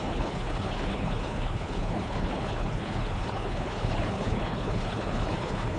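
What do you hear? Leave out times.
Heavy machine engine running steadily under a loud rushing noise.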